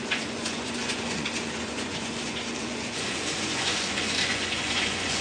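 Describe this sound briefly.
Kitchen work sounds: a steady hum from kitchen equipment under scattered short knocks and clicks of utensils.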